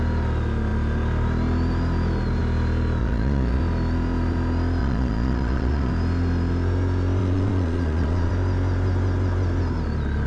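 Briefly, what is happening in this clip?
ATV engine running under throttle on a rough trail, its note rising and falling as the rider works the throttle.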